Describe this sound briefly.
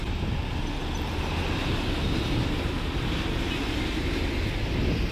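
Coach bus engines running as buses pull out.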